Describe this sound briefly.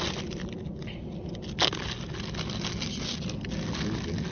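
Plastic bait bag crinkling and rustling as it is handled.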